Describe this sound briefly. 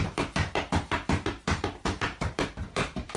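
A white cockatoo drumming.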